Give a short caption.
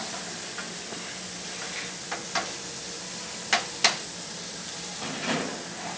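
Chunks of pork, sausage and bacon sizzling in a metal frying pan, stirred with a wooden spatula that scrapes and knocks against the pan in scattered sharp clicks over a steady hiss.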